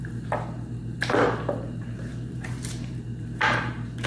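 Chunks of raw meat being picked up and dropped on a metal tray among plastic bags: several short wet slaps and rustles, the loudest about a second in and again near the end.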